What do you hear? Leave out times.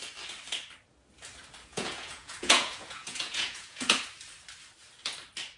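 High-heeled ankle-strap sandals clicking on a tile floor as she walks: sharp, irregular heel strikes in runs, with short pauses between.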